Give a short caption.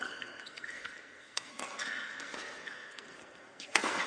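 Badminton rally: rackets hitting the shuttlecock.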